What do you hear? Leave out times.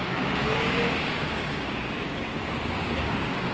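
Heavy road traffic passing close by on a city street.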